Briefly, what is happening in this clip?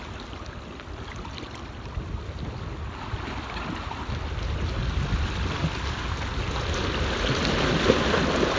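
Seawater rushing and washing.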